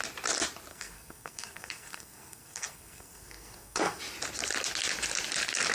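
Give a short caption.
Thin plastic film wrapped around a stack of disposable plastic cups being worked open, crinkling and crackling in scattered bursts.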